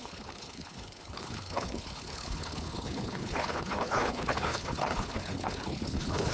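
Mountain bike descending a dirt forest trail at speed: wind rumble on the bike-mounted microphone, tyres running over dirt and dry leaves, and the bike rattling over bumps with sharp knocks. The rattling and crunching grow louder and rougher about halfway through and again near the end.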